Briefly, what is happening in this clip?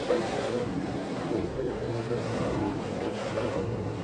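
Dirt super late model race cars' V8 engines running hard in a pack, their notes rising and falling as they go through the turns.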